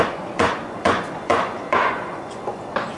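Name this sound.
hammer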